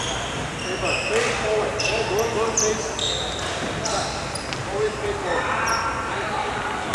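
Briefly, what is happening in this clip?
Badminton rally sounds on a wooden hall floor: many short sharp racket strikes on the shuttlecock, with brief high shoe squeaks and footsteps in between.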